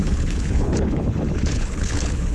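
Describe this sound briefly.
Wind buffeting a helmet-mounted action camera's microphone during a fast mountain-bike descent on a dirt trail. Tyres rumble and the bike knocks and rattles over the rough ground throughout.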